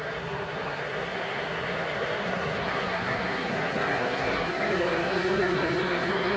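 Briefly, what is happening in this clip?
1963 Adcock & Shipley 1AG milling machine running under power, a steady mechanical hum heard in several short clips that cut from one to the next.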